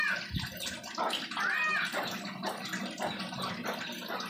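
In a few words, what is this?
cat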